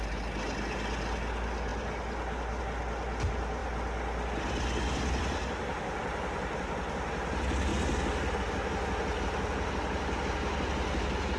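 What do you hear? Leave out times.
British Rail Class 47 diesel locomotive working hard as it accelerates an 11-coach train away, its Sulzer twin-bank twelve-cylinder engine loud and deep.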